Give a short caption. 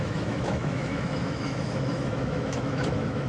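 Outboard motors on a center-console boat running at low maneuvering speed.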